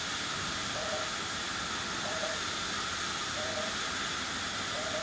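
Steady, even hiss, with a faint short tone that repeats about every second and a half.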